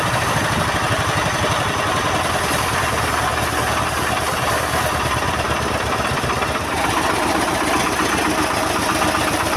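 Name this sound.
diesel engine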